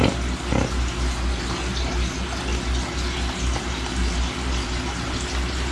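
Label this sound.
dog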